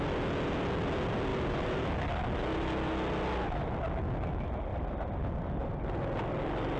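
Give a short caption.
Indoor go-kart's motor heard from on board, its pitch climbing and dropping again and again as the kart accelerates out of corners and slows into the next, over a loud, steady rush of noise.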